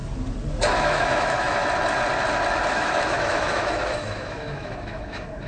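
Electric pencil sharpener grinding a pencil: the motor cuts in suddenly about half a second in, runs steadily for about three seconds, then dies away.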